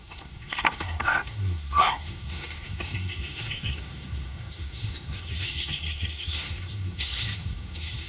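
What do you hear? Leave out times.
Water pouring and trickling out of a tipped plastic bucket onto grass and soil.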